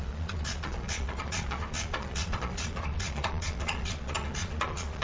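Hand ratchet with a 15 mm socket clicking in quick, steady strokes, about five clicks a second, as the sway bar end link bolt is backed out of the frame rail. A steady low hum runs underneath.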